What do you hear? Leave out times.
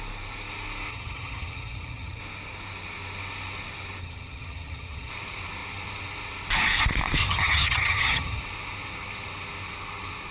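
Calm water lapping faintly and steadily against the hull of an inflatable boat.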